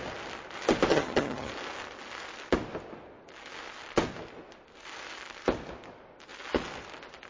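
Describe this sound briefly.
Fireworks going off.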